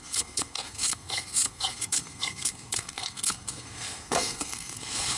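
A Scandi-ground TBS bushcraft knife shaving curls off a split stick of wood: a quick run of short scraping cuts, about three a second, with one louder stroke about four seconds in, after which the cuts stop.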